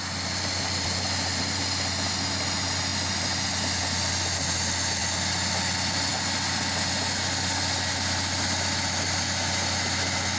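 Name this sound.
excavator engine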